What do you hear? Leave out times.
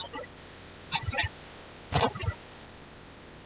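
Computer keyboard typing.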